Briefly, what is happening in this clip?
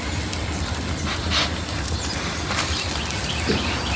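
A silicone spatula scrapes and taps softly against a flat-top griddle as pancakes are slid up and flipped, a few short knocks over a faint sizzle of pancakes frying in butter and grease.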